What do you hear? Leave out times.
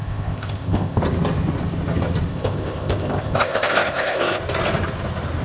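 PC40 mini excavator's diesel engine running steadily while it works, with repeated clanks, cracks and scrapes from the bucket and debris.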